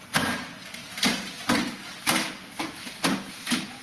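Hands and forearms striking a Wing Chun wooden dummy (mook yan jong), a wooden trunk and arms mounted in a wooden frame, giving sharp wooden knocks. There are about seven in quick succession at an uneven rhythm, some in close pairs.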